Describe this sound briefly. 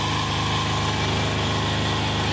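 186FA single-cylinder air-cooled diesel engine running at a steady speed, fed filtered waste vegetable oil through a hose drawn from a cup.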